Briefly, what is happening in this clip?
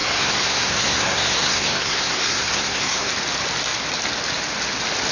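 Heavy tropical downpour, a steady hiss of rain falling on the ground, roofs and trees.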